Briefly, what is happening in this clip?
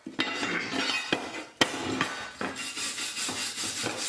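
Hand wire brush scrubbing back and forth over freshly welded steel plate, cleaning the welds in rapid scratchy strokes with a few short pauses.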